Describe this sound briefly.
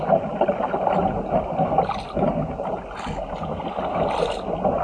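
Water rushing and sloshing along the hull of a Stealth 475 fishing ski paddled through sea chop.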